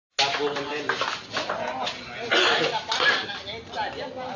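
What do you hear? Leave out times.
Onlookers chatting, with the sharp clicks of a table tennis ball struck back and forth on bats and table during a rally.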